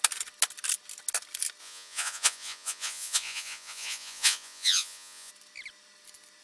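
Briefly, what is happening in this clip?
Portable workbench being unpacked and its parts handled: scattered rustling, clicks and light knocks of metal parts, coming in clusters with quiet gaps between.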